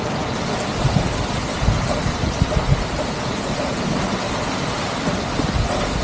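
Heavy rain pouring down onto flooded, water-covered ground: a steady, even hiss with a few soft low thumps.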